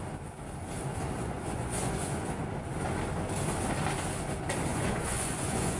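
Steady low rumble of a double-decker bus's engine and cabin, heard from the upper deck while it runs in slow traffic, with a hiss above it that swells and fades.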